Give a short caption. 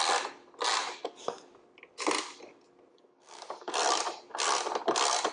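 Ratchet wrench clicking in bursts while tightening bolts, here the bolts that fix a garage door opener's rail to its power head.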